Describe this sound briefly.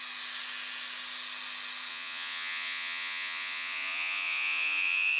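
BDcaT 6032 180 W mini drill (rotary tool) running free.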